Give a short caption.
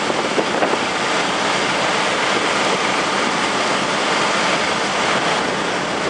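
Steady rush of wind and water on the deck of a moving car ferry, with a low hum from the ship's engines underneath.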